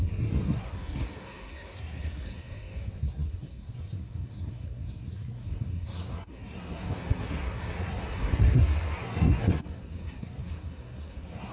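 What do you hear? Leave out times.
Small birds chirping, short high calls scattered throughout, over a steady low outdoor rumble.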